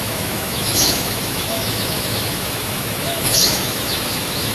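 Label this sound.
thread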